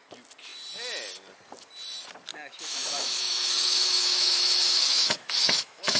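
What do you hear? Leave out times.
Cordless drill driving a screw into OSB roof sheathing.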